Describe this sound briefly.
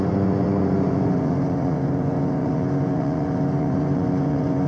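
Engine of a BAD-12 Gyrotrainer cabin gyroplane running steadily in flight, heard from inside the cabin.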